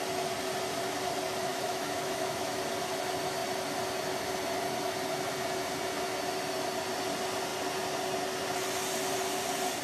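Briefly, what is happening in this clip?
Vacuum cleaner (Hoover) running steadily with a constant motor hum, sucking up the water that spills from the boiler's heat exchanger as it is unscrewed.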